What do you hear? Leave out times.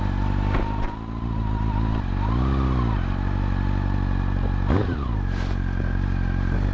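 Honda CB400 Super Four's inline-four through a Yoshimura slip-on muffler running steadily at low revs.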